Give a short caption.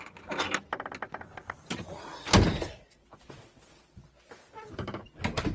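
Rustling and knocking of a handheld phone camera being moved and pressed against the body.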